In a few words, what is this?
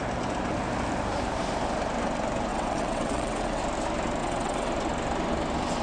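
bus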